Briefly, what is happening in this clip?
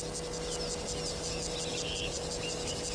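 Bushveld daytime ambience: an insect chirping in a high, rapid, regular pulse, with a few faint short bird calls over it. A steady low hum runs underneath.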